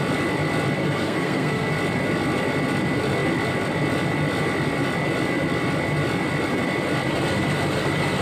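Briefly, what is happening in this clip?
Rolled-ice-cream machine's refrigeration unit running: steady whir of its condenser fan and 1 pk R32 compressor, with a steady high whine over it, as it holds the cold plate well below freezing.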